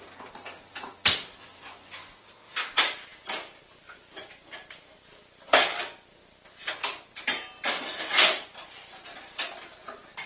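Scattered knocks, clicks and rattles as a homemade wooden bandsaw's wheel covers are swung open and its blade is taken off the wheels. The loudest knock comes about five and a half seconds in, with a close run of clatter a couple of seconds later.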